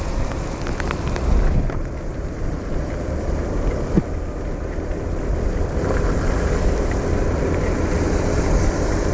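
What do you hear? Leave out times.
Motor scooter riding on a wet road: steady wind rumble on the microphone over the scooter's engine running and its tyres on the wet asphalt.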